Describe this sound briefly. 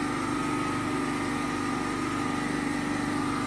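Generator engine running steadily, a constant drone with a low hum; it is running because the mains power has gone off.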